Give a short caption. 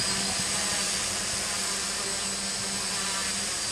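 SK S500 quadcopter's four electric motors and propellers whining in flight, the pitch rising and falling as the throttle changes.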